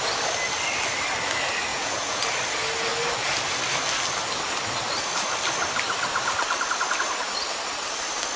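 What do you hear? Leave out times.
Tropical forest ambience of steady rain with occasional louder drops.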